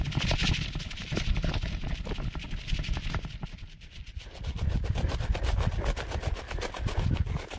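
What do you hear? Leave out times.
Hurried footsteps through dry, matted prairie grass: a continuous rustling and crackling as stalks brush and crunch underfoot.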